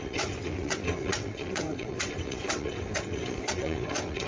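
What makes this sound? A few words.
metal parts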